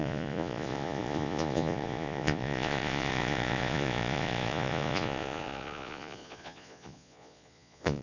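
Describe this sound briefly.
Compact tractor's diesel engine running steadily while the three-point quick hitch picks up and lifts a box blade.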